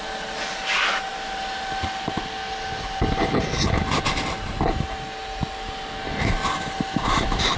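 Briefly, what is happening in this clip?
Irregular knocks and clunks of handling as the camera is moved around a bare steel-tube buggy chassis.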